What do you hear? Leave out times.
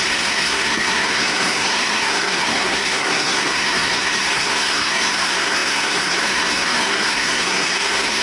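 Sawmill band saw running as its blade rips lengthwise through a large squared log: a steady, unbroken machine noise.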